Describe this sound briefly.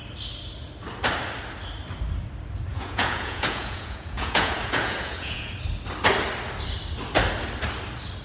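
Squash rally: the ball cracks off rackets.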